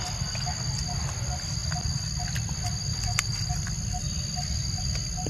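Steady high insect drone with a short note repeating two or three times a second, over a low rumble, with a few faint clicks.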